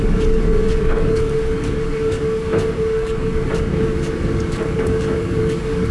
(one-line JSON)
{"title": "Green Ln, Malton, UK - field irrigation system ...", "date": "2020-05-23 07:29:00", "description": "field irrigation system ... an eco star 4000S system unit ... this controls the water supply and gradually pulls the sprayer back to the unit ... dpa 4060s in parabolic to MixPre3 ...", "latitude": "54.12", "longitude": "-0.56", "altitude": "95", "timezone": "Europe/London"}